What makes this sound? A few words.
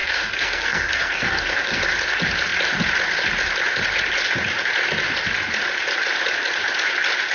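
applause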